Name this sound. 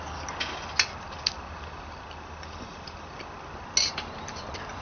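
cutlery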